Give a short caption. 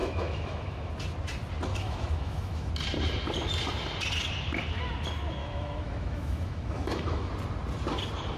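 Tennis ball struck by rackets during a doubles rally: four sharp pops.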